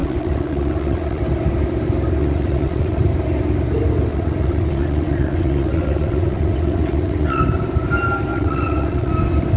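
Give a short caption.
Steady low rumble and hum of a standing Amtrak train's diesel locomotives idling: a P42DC, a Dash 8 and ALC-42 Chargers, with a held engine tone.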